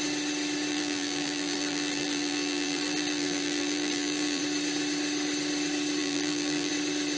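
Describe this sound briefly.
Electric drill motor running steadily as it spins a 24-gauge core wire, winding a thin nichrome wrap wire onto it to form a Clapton coil.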